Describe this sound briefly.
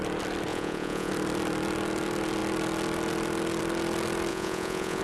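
CFMoto 400NK motorcycle's parallel-twin engine running at a steady cruising speed, with wind rushing past the helmet-mounted microphone.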